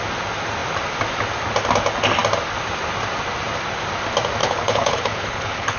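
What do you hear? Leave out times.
A spoon stirring and scraping thick carrot halwa in a kadhai, in a few short bouts of clicks and scrapes over a steady low hum.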